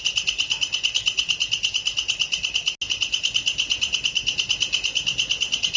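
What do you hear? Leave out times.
Katydid (belalang kerek) calling.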